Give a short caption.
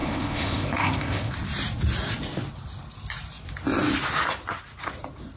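A sheet of construction paper being handled and turned over on a tabletop: a few short rustles and soft knocks.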